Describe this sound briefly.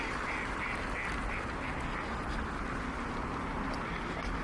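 Ducks quacking in runs of short, rapidly repeated calls, over steady outdoor background noise.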